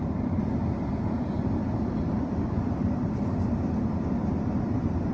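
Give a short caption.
Steady low rumble of an idling vehicle engine, unchanging throughout.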